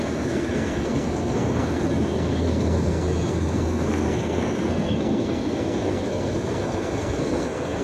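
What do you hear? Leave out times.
Freight train tank cars rolling past: steel wheels running on the rails in a steady rumble.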